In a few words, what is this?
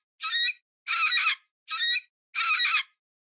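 animal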